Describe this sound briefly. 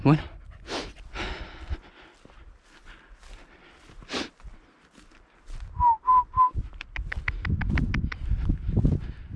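Wind buffeting the microphone in long gusts, over steps and scuffs through dry grass and field stubble.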